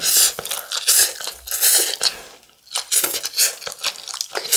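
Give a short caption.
Close-miked chewing of a mouthful of spicy stir-fried instant noodles: a dense run of wet clicks and smacks.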